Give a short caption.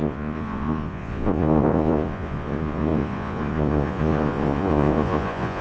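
Deutz-Allis 7120 tractor's air-cooled Deutz diesel engine running, its revs rising and falling as the tractor drives and works the front loader.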